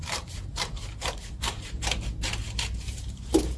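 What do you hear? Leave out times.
Scissors snipping through a folded stack of white paper, cutting out paper skirt pieces for a shaman's spirit staff.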